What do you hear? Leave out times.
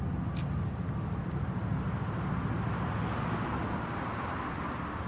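Federal Thunderbolt mechanical siren winding up, its pitch rising steadily.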